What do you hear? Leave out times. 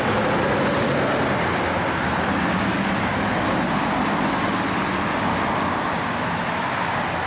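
Steady road traffic.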